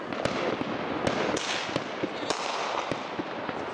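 Fireworks bursting overhead: a steady crackle broken by sharp bangs at uneven intervals, several a second at times, the loudest a little past a second in and about halfway through.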